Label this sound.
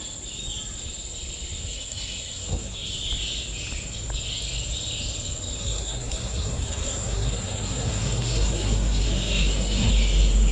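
insects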